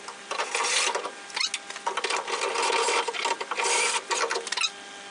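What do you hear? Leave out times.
Scattered clattering, scraping and rustling of a car radiator being handled into its new brackets and bolted in, in irregular short bursts with quieter gaps, over a faint steady hum.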